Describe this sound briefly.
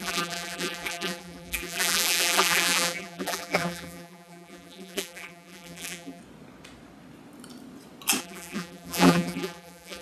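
Fast-food wrapping and containers handled close to the microphone: irregular crinkling and rustling.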